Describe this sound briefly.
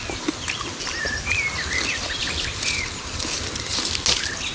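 Small birds chirping faintly in the surrounding trees, with light rustling and a few sharp clicks as the mulberry branches are handled.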